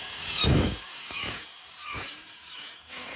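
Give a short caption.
Cordless drill spinning a small jet turbine's seized rotor by its front nut, the motor whine rising and falling in pitch as it speeds up and slows, with a couple of knocks. The rotor drags, which the crew takes for overheated turbine wheels rubbing the case.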